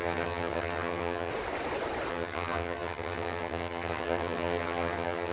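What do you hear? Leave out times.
Sea waves washing and breaking around coastal rocks: a steady rush of surf with no single crash standing out.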